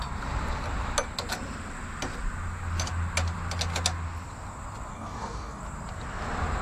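Light metallic clicks and clinks of a wrench working the 13 mm bolts that hold a pressure-washer pump to its engine, scattered and bunched most closely around the middle. Steady road-traffic noise runs behind.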